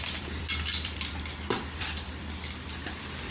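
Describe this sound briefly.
White plastic measuring spoons on a ring clicking and clattering against each other and the canister as a spoonful is scooped and levelled. A few sharp clicks and short scrapes are heard over a low steady hum.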